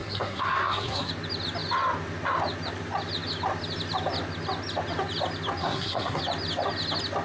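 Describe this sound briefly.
Local-breed chicks peeping in quick, high, short notes that run on throughout, with hens clucking now and then.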